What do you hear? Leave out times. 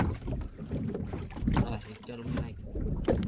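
Wind buffeting the microphone and choppy sea water sloshing and slapping against a small open boat's hull, with scattered knocks throughout.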